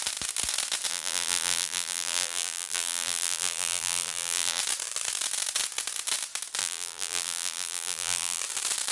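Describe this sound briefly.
Hand-held 'Thunder Crackling' pencil firework burning: a steady loud hiss of the spark spray packed with rapid crackling pops.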